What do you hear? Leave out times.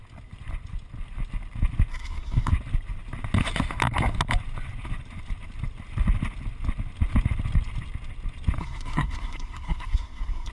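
Mountain bike riding fast downhill over a stony dirt track: tyres crunching over loose stones and the bike rattling and knocking with each bump, over wind buffeting the microphone.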